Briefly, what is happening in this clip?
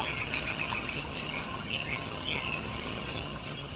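Water trickling steadily from the spouts of a tiered metal cascade fountain, with songbirds singing behind it.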